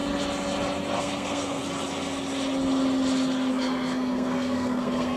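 Radio-controlled T-27 Tucano model with a JetCat turboprop flying overhead: a steady humming drone over a hiss. Its pitch dips slightly and it grows a little louder about halfway through as the plane passes.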